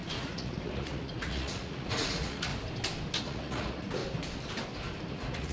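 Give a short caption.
Hail falling on a deck and its patio furniture: a steady hiss of hailstones with many sharp clicks and knocks of single stones striking at irregular intervals.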